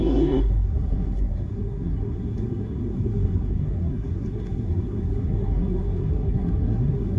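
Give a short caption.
Steady road and engine noise heard from inside a moving car's cabin.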